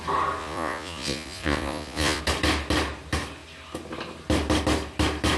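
Hammer striking galvanized sheet-metal duct to bend over the end of a return air boot. A quick run of sharp metallic blows comes first, then after a short pause a steady run of about four blows a second, each ringing briefly in the metal.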